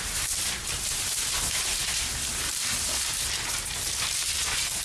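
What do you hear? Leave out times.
Bible pages rustling and being turned as a group looks up a passage: a steady, crackly rustle over a low rumble.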